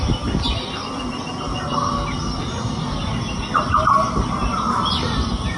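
Chirping animal calls: a quick run of chirps about three and a half seconds in, with lighter chirps earlier, over a faint, steady high trilling.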